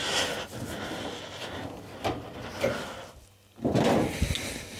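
Handling noises from taking apart a stainless steel incubator drum: faint scrapes and small clicks of metal parts being worked on, then a louder clatter about four seconds in.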